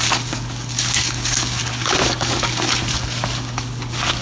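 Cordura nylon webbing of a MOLLE bandolier rustling and brushing as hands handle and unfold it, in scattered short scrapes, the largest about two seconds in, over a faint steady low hum.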